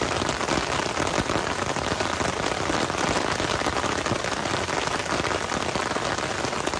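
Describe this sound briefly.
Heavy rain falling steadily, a dense, even downpour of drops.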